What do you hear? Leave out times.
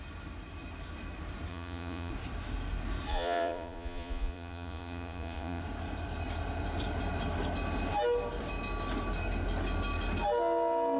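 US Army diesel-electric locomotives approach and pass, their engines rumbling louder as they near. The multi-tone air horn sounds the grade-crossing signal: two long blasts, a short one, and a final long blast held as the engines go by.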